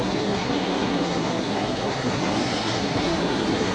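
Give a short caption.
A New York City Subway train, an R62, running into an underground station.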